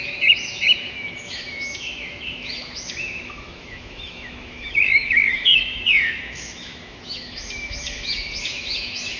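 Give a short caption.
Birds chirping: many short, quick, overlapping calls that come in spells, with a faint steady hum underneath.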